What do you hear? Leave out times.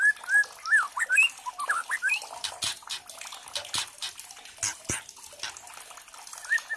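White-rumped shama singing loud, fast series of rapid repeated notes and trills, the harsh chattering 'kretekan' used to provoke other shamas. Sharp clicks run through it over a steady hiss.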